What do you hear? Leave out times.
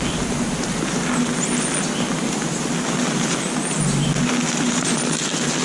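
White-tailed deer feeding in snow, heard as faint scattered clicks and crunches over a low steady hum.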